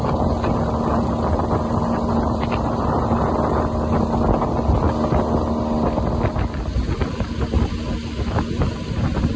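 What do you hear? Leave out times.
A boat's outboard motor running steadily while the boat is under way.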